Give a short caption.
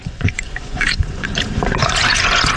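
Underwater sound of a spearfishing dive.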